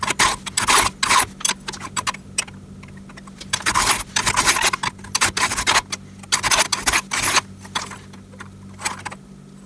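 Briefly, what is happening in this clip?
Flat file drawn along the tips of a rusty crosscut saw's teeth to joint them level, a rapid run of scraping metal clicks as the file passes over each tooth.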